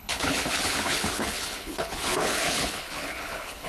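Bubble wrap and packing being handled and pulled from a cardboard box: a steady rustling and crinkling with a few sharper clicks.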